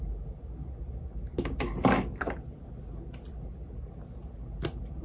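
Clicks and knocks from handling a lipstick tube as it is put away: a short cluster about one and a half seconds in, then one sharp click near the end.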